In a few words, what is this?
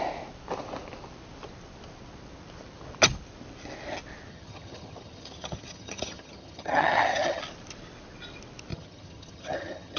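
breathing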